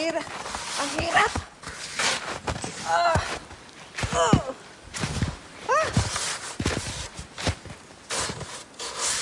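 A snow shovel scraping and pushing through snow in several separate strokes, with feet crunching in the snow and short vocal exclamations of effort between strokes.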